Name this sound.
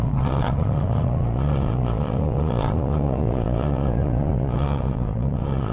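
motorcycle engine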